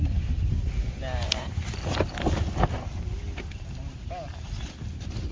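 A few short, high-pitched vocal sounds from a young child over a steady low rumble.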